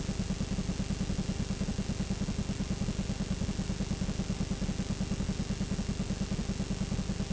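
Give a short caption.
Steady low buzz with a hiss over it, unchanging throughout: the noise of blank, unrecorded videotape playing back.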